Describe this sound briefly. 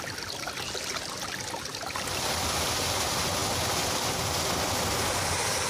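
Flowing stream water.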